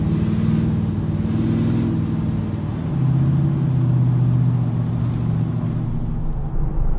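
1978 Chevy C10 pickup's engine and exhaust, running through Flowmaster Hush Power HP2 mufflers, heard from inside the cab on the move: a steady low drone. It eases off about two and a half seconds in, then grows louder again. Near the end a louder, uneven low rumble comes in.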